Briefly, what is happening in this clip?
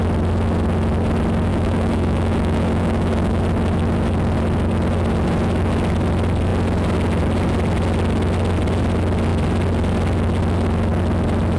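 Steady drone of a small helicopter's engine and rotor heard from inside the cockpit in cruising flight, very loud and unchanging.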